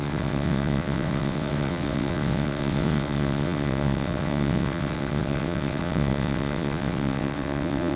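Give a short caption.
Commercial kitchen ventilation hood fan running steadily: a low, even hum under rushing air.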